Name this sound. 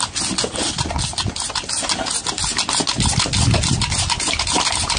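water pistol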